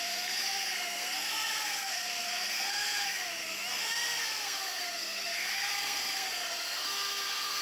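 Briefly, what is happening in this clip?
Handheld electric machine polisher running on a lacquered van panel, its motor pitch wavering up and down as it is pressed and moved. This is the cut-back and polishing stage after 2000-grit wet sanding.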